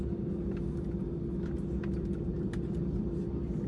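Airbus A320 jet engines running steadily at idle, heard inside the cabin: an even low rumble with a steady hum on top, no rise in pitch yet, just before the take-off roll.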